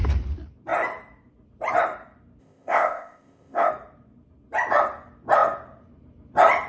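Dog barking: seven sharp barks, roughly one a second.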